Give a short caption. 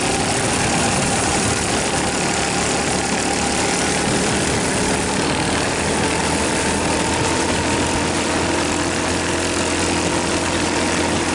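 Rental go-kart engine running hard at race speed.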